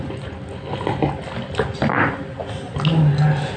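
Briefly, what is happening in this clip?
Close-up chewing and mouth sounds of a man eating chicken biryani by hand, with scattered short clicks and taps.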